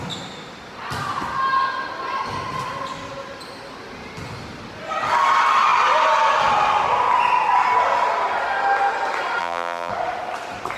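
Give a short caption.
Volleyball rallies echoing in a large sports hall: players' shouted calls in bursts.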